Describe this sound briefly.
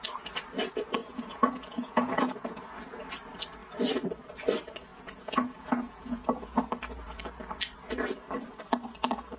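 Close-miked eating sounds: wet chewing, slurping and lip smacks as soft balls and purple rice soup are spooned in and chewed, a dense run of small irregular clicks and squelches.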